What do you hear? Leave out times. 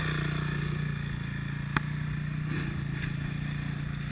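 Dirt bike engine running at low, steady revs on a muddy trail, with knocks and thumps of the bike jolting over rough ground in the first part.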